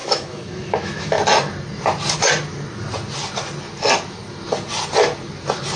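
Kitchen knife slicing a cleaned squid tube into rings on a wooden cutting board: about ten short, sharp knocks of the blade meeting the board, irregularly spaced, with a pause of over a second midway.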